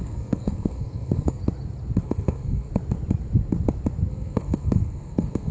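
Rapid light tapping on a plastic gold pan holding water and sand, about four uneven knocks a second. This is the tap-and-wash step, meant to make the gold walk upward in the pan and the lighter material walk downward.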